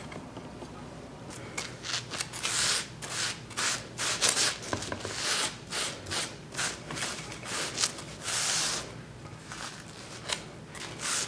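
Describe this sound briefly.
A cloth rubbing oil into a wooden cutting board in many short wiping strokes, in runs with brief pauses.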